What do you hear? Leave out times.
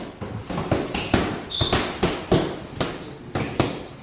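Boxing gloves striking focus mitts in quick, irregular smacks, several pairs working at once.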